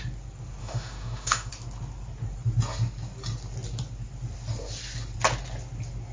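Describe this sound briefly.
Chopped nuts and almond flakes sprinkled by hand onto a glazed strawberry sheet cake.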